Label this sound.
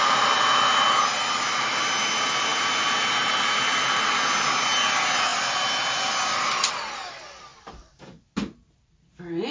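heat gun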